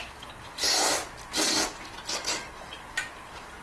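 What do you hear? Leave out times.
Eating noises: a person slurping and chewing food from a bowl, in short irregular bursts.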